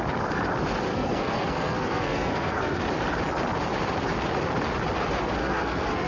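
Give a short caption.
Steady rush of wind over the microphone mixed with tyre and road noise from an electric scooter riding at speed on wet pavement, with no distinct events.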